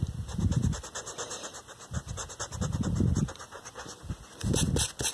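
Pencil eraser rubbed back and forth on drawing paper in several short bursts of quick scratchy strokes.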